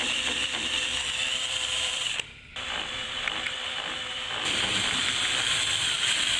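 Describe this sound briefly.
Cordless drill running, boring small pilot holes through a fiberglass and urethane nose cone.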